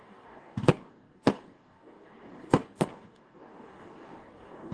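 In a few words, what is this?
fireworks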